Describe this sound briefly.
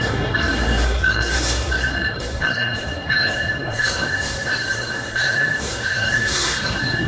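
Metra EMD F59PHI diesel locomotive, with a 12-cylinder EMD 710 engine, running as it makes a light engine move.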